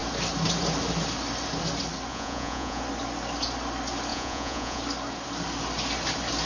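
Steady running water from a garden hose pouring into a utility sink as a wet otter pelt is rinsed under it, with a few faint handling ticks.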